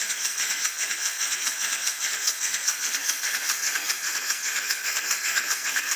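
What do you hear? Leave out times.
Small Cretors "D" style horizontal steam engine running fast and steadily: a continuous hiss with a rapid, even chuffing from the cylinder's exhaust.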